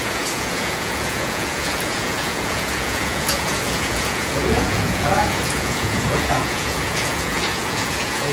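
Steady hiss of heavy rain falling, with a few light clicks.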